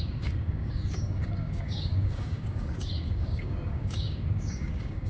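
Puppies squeaking in short, high yelps about once a second while play-fighting, with a few light scuffling clicks over a low steady rumble.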